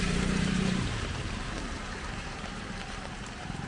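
A passenger van's engine and tyres on the wet road, fading away after about a second as it moves off. Quieter wet-street hiss of tyres and light rain follows.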